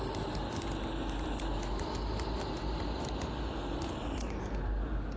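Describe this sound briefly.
Mercedes-Benz OC500LE bus heard from inside the cabin while under way: a steady low engine rumble.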